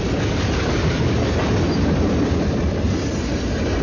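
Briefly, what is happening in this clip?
A freight train rolling past close by, its wheels clicking rhythmically over the rail joints.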